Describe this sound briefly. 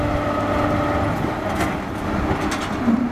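Ursus tractor's diesel engine running steadily as it pulls two loaded trailers past.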